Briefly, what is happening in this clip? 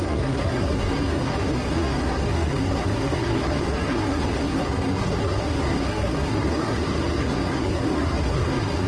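Steady flight-deck noise of a Boeing 737-800 in descent: the hiss of airflow over the cockpit and the engine hum.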